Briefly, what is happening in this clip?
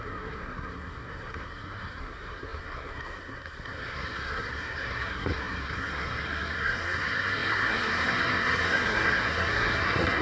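Steady vehicle road and engine noise heard from a moving vehicle.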